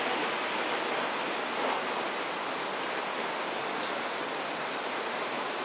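Steady rushing noise from an Odakyu electric train running on the tracks, slowly fading.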